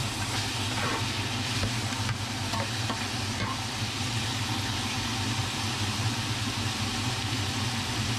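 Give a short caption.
Diced marinated chicken sizzling as it fries in oil in a non-stick frying pan, with a spatula now and then stirring and scraping the pieces against the pan. A steady low hum sits underneath.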